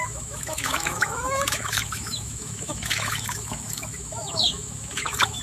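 Muscovy duck dabbling its bill in a steel bowl of water, with scattered small splashes and dribbles.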